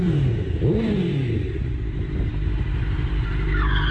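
Sport motorcycle engine running under wind rush, its revs rising and falling twice in the first two seconds. From about four seconds in, a high wavering squeal that falls in pitch, like tires skidding under hard braking, with a sharp click in the middle of it.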